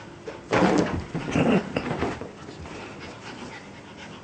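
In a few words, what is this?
dog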